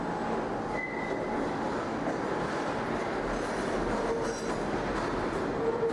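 An R46 subway train pulling out of the station, its cars rolling past with steady wheel and rail noise. A brief high squeal sounds about half a second in.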